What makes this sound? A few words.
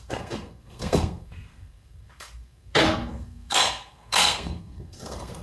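garage door spring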